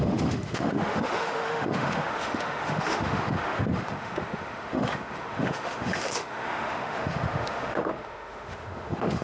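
Irregular knocks and thuds of a lathe being secured in a trailer: boots on the trailer floor and the strap and cabinet being handled, over a steady rushing noise.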